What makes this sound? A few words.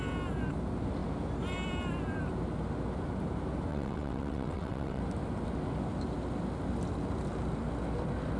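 cat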